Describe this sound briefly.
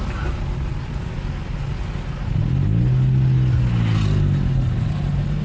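Traffic noise inside a car as it slows to a stop, recorded by its dashcam: a steady low rumble of engine and road.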